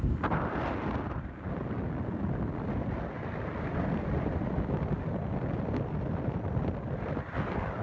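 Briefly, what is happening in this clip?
Wind buffeting the microphone of a camera carried on a fast bicycle descent: a heavy, gusting rumble.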